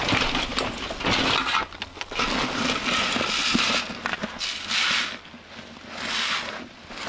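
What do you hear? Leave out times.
Irregular scraping and rustling noises.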